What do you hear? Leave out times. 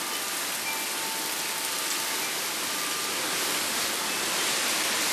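Heavy thunderstorm rain pouring down in a steady hiss.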